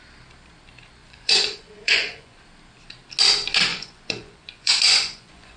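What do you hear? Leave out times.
Irregular short clicks, taps and scrapes of hands handling a small circuit board, fitting speaker wires into its screw terminals.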